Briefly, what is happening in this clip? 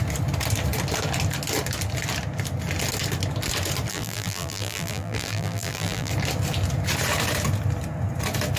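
Crinkling plastic packaging of processed cheese slices, handled and peeled open in irregular bursts of crackling, over a steady low hum.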